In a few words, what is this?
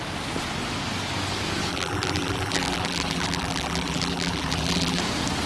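traffic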